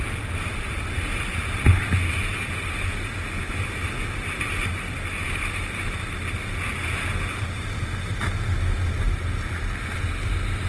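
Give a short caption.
Low wind rumble on the microphone over the steady wash of small waves on the beach.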